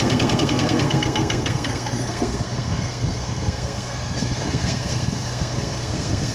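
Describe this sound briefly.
Ferguson TEF20's four-cylinder diesel engine running steadily while the tractor pulls a drum tedder through straw.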